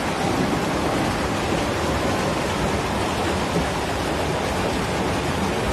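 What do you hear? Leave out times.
Heavy hailstorm.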